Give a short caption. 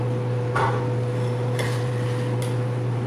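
A metal knife clinking against a plate as cake is cut and served.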